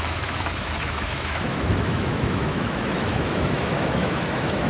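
Steady heavy rain. About one and a half seconds in the sound changes and fills out with a deep rumble under the rain.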